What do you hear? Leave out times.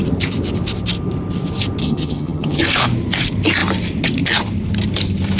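Metal hand trowel stabbing and scraping into the soil and root ball of a potted dwarf papyrus.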